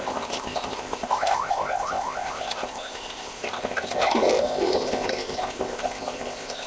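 Bubbling liquid in laboratory glassware: a run of quick rising bloops, louder from about three and a half seconds in, over a faint steady tone.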